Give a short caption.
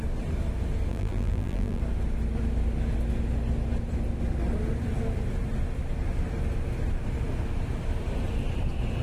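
A bus in motion heard from inside the passenger cabin: a steady low rumble of engine and road noise with a faint steady hum above it.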